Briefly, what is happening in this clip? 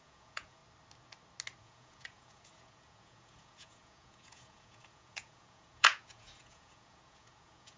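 Scattered small clicks and taps of a hard plastic battery box and its fittings being handled.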